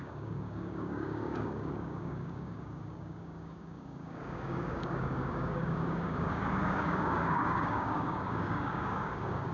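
A road vehicle driving: a steady low engine hum with road and wind noise that swells about halfway through. A single sharp click comes about nine and a half seconds in.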